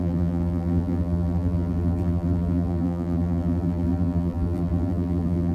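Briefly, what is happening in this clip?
Jet airliner cabin noise in level flight: the steady, loud low rumble of the engines and rushing air, heard from inside the cabin at a seat beside the wing.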